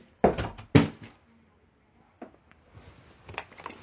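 A plastic water bottle lands with two sharp thuds about half a second apart, shortly after the start, then a few faint knocks.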